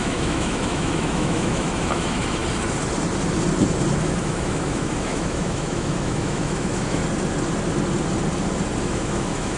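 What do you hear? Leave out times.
Steady low rumble and hiss of background road noise, with a few faint clicks.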